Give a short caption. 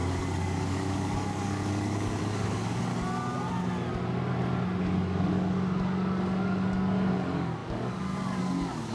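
Heavy vehicle engine running loud and steady.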